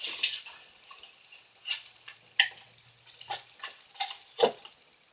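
Folded paper slips being rummaged through in a jar by hand: faint, scattered small clicks and rustles.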